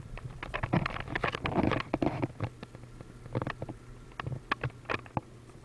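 Handling noise: a run of knocks, taps and rubbing, busiest about a half to two and a half seconds in, then scattered clicks with one sharp click near the end.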